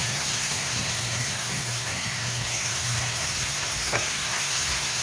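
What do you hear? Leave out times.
Grated carrots frying in hot ghee in a non-stick pan, a loud steady sizzle.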